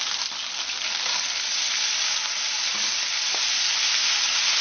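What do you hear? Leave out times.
Pieces of dombaegi (salted shark meat) sizzling in cooking oil in a nonstick frying pan.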